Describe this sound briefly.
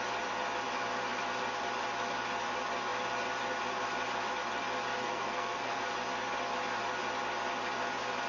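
Steady machine hum with hiss, made of several fixed tones that do not change in level.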